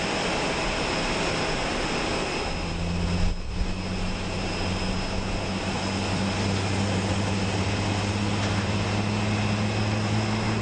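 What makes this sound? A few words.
jet engine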